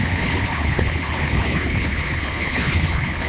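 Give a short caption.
A 2016 Hyundai Santa Fe AWD running as it pulls out of a snowed-in parking space, its engine humming steadily and its tyres working through the snow.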